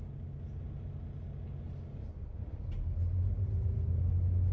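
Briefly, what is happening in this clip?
Alexander Dennis Enviro400 MMC Smart Hybrid double-decker bus heard from the passenger cabin: a steady low drone of the running bus.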